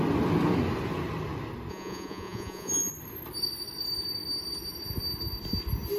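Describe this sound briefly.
Heil PT1000 rear-loader garbage truck on a Freightliner chassis.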